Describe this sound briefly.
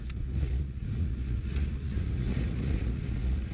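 Race snowmobile running at speed across lake ice, heard from a GoPro on the sled: a loud, steady engine drone under heavy low rushing noise on the microphone.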